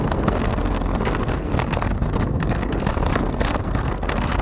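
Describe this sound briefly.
Wind buffeting the microphone of a handlebar-mounted camera on a mountain bike, with constant clattering and knocks as the bike and mount jolt over a rough dirt singletrack.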